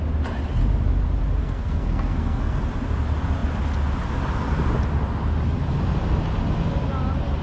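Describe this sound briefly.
City street ambience: a steady low rumble of passing road traffic, with passers-by talking faintly.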